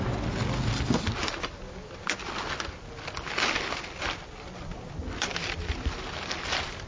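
Soft rustling and crinkling of plastic artificial flower stems and leaves being handled and set into a vase. Two sharp clicks stand out, about two seconds in and again three seconds later.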